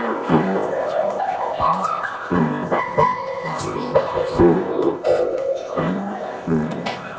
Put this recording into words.
People eating at La Cale restaurant with a piano player, Zoom H6